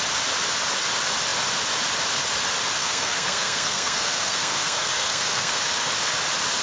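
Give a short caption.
Waterfall cascading over rock ledges into a shallow pool: a steady, even rush of falling water.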